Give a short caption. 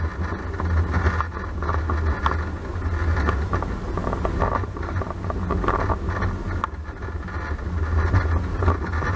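Small family roller coaster train running along its steel track, a loud, steady low rumble with rattling from the wheels and cars.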